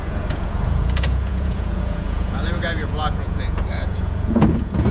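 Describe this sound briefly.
Steady low rumble of an idling vehicle engine.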